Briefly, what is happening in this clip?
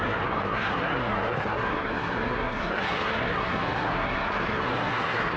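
Ice hockey game on a rink: a steady wash of skates on ice and rink echo, with a few sharp knocks from play.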